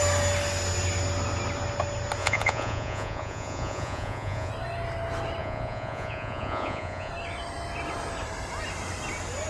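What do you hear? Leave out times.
Electric RC plane's brushless motor and propeller whining in flight, a steady tone.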